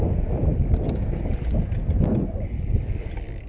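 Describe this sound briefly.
BMX bike rolling along, giving a steady low rumble of tyres and rushing air.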